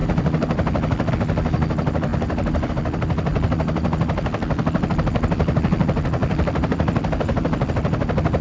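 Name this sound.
machine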